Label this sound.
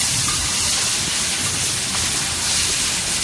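hiss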